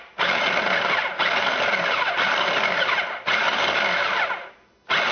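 Food processor pulsed repeatedly, about once a second with brief gaps and one longer pulse, its blade cutting cold butter into flour for pie dough.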